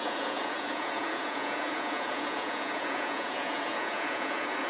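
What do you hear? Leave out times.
Handheld gas blowtorch flame burning with a steady hiss, heating the base of a seized spark plug.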